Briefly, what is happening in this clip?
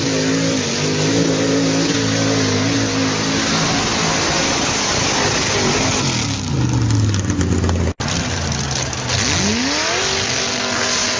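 Modified mud-bog trucks' engines revving loud as they drive through a mud pit, the pitch sweeping up and down with the throttle.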